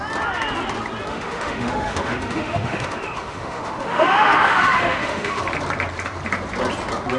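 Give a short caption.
Footballers shouting across an outdoor pitch during an attack.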